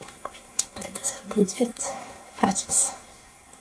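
A young woman's soft, half-whispered speech, broken by small mouth and breath sounds, with a brief hiss a little before the three-second mark.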